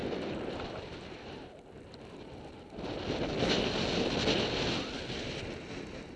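Snowboard sliding through deep powder snow, a rushing noise mixed with wind on the microphone, louder for about two seconds past the middle.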